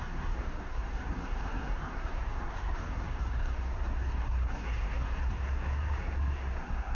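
City street ambience: a steady hum of road traffic with a heavy low rumble underneath.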